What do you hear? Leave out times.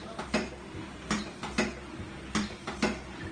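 Aluminium foil container making machine running in production, working at about 48 strokes a minute.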